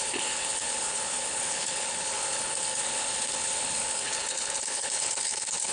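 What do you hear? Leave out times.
Irish bangers (pork sausages) sizzling in a frying pan.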